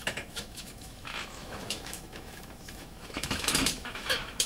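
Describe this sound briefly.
Trading cards and their packaging being handled on a table.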